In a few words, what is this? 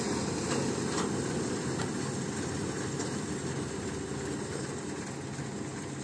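combine harvester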